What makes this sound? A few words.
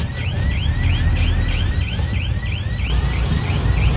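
bulldozer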